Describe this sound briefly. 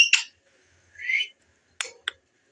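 Indian ringneck parrot whistling.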